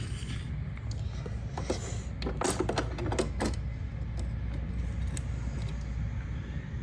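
Small plastic clicks and clatter from handling a miniature toy kitchen, a tiny cutlery drawer and its little utensils. Most of the clicks come about two and a half to three and a half seconds in, over a faint steady low hum.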